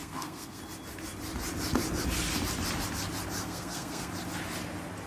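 Whiteboard eraser rubbing back and forth across a whiteboard, wiping off marker writing in quick repeated strokes, a little louder from about two seconds in.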